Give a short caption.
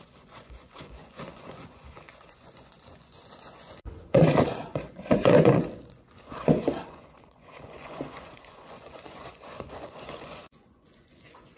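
Water running and splashing.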